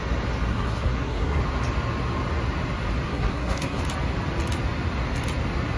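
Amtrak passenger train of Amfleet cars behind an ACS-64 electric locomotive pulling slowly out, the cars rolling on the rails with a steady low rumble. A few faint high ticks come about halfway through.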